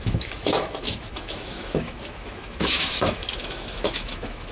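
Handling noises from a steel tape measure worked over a cardboard box: scattered light clicks and knocks, with a short scrape about two and a half seconds in that ends in a sharp click, the loudest sound here.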